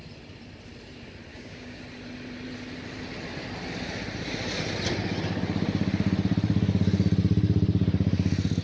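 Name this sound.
vehicle engine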